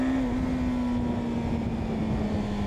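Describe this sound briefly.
Suzuki Bandit 600's inline-four engine running under way, its note rising and falling with the throttle.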